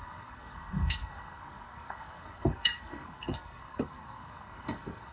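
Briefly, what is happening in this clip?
Gel water beads and a pointed tweezer tip clinking against ribbed glass dishes as the beads are picked and moved.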